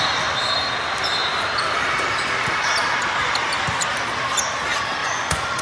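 Volleyball rally in a large indoor hall: two sharp hits of the ball, about three and a half and five seconds in, over a steady din of voices and play from the surrounding courts.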